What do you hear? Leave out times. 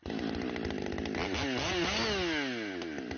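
Husqvarna 550 XP Mark I two-stroke chainsaw running loud and revved up and down repeatedly, the engine pitch rising and falling with each throttle blip, with two brief gaps in the sound. It is running with the choke off on a carburetor that has been drilled out and filed to cure a lean condition.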